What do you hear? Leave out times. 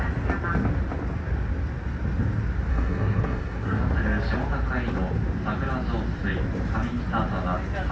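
Keio Line electric commuter train running, heard from inside the front carriage as a steady low rumble, with people's voices talking over it.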